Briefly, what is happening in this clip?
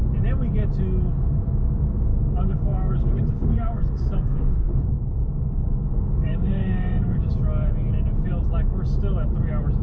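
Steady engine and tyre drone heard inside a car's cabin while cruising at highway speed.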